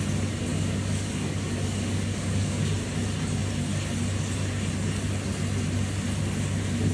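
Steady low electrical hum over a constant hiss, with no distinct events.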